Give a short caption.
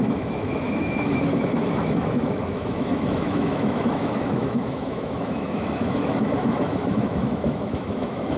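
Regional passenger train rolling along the platform, with a cab car leading coaches pushed by an FS E464 electric locomotive.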